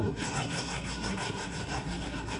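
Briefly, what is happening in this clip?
Handheld rotary tool grinding the steel edges of a hatchet head with small abrasive stones, throwing sparks.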